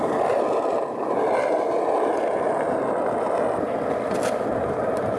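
Skateboard wheels rolling steadily over a rough tarmac path.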